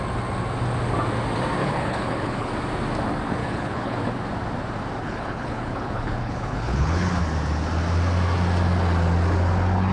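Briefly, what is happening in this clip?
City street traffic with a steady low engine hum from a nearby vehicle.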